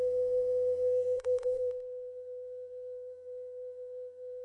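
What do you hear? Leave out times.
Steady 500 Hz sine tone from a PhET sound-wave simulation, its loudness stepping up and down as the simulated listener and the amplitude setting are moved in a two-speaker interference demonstration.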